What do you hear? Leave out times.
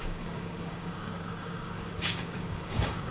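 A few short knocks and clicks of kitchen items being picked up and set down on a countertop.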